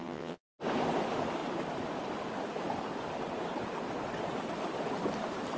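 River water rushing steadily in a continuous hiss, broken by a brief total dropout just under half a second in, after which it comes back slightly louder.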